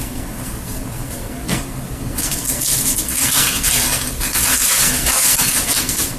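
Foil trading card pack wrapper crinkling in the hands as it is opened, a dense run of crisp crackles in the second half, after a single tap about one and a half seconds in.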